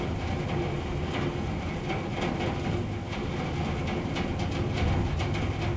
rain on the window + thunder
Rain and thunder outside, sound on the window glass. A little thunder on the background. Recorded on a cheap fifine microphone.